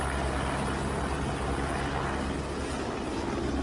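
A light helicopter flying close by: loud, steady rotor and turbine noise with a constant low drone.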